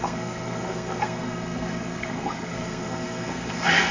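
A man drinking from a glass of water, close to a headset microphone: faint swallowing clicks over near silence and a low steady hum, with a brief louder hiss near the end.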